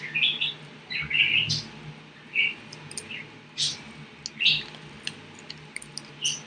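A small square of foil origami paper being folded and creased by hand: irregular soft crinkles and clicks.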